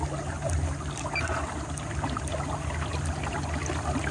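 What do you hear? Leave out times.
Haswing Cayman 12-volt, 55 lb-thrust bow-mount electric trolling motor pushing a kayak: a low hum that gets gradually louder as the speed is raised.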